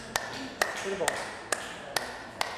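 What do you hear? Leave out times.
Body-percussion finger clicks.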